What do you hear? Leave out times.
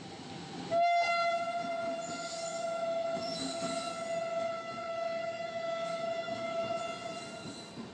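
Rajdhani Express passing close at speed.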